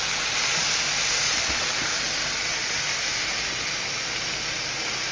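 Food sizzling on a barbecue grill: a steady hiss that fades slowly.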